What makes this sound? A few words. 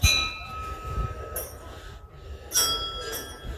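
temple bell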